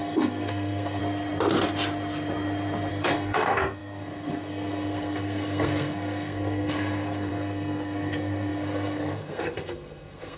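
A few sharp knocks and clatters of a bowl and utensils being handled while dough ingredients are added, over a steady hum with several tones that cuts off a little before the end.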